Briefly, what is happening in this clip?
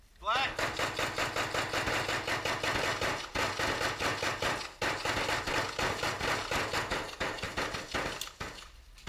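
Close military small-arms fire.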